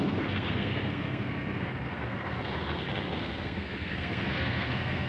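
Volcanic eruption rumbling: a steady low roar with a hiss above it, with no separate blasts.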